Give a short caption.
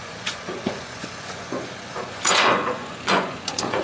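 Sharp knocks and clanks of a log being shoved into place on a portable bandsaw mill's steel bed.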